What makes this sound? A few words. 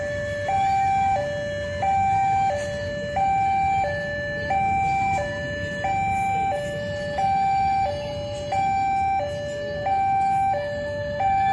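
crossing alarm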